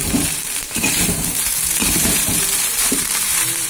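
A perforated steel spatula stirring and turning dhokla pieces in a hot kadhai of tempering, with repeated scrapes and light knocks against the pan over a faint, steady sizzle.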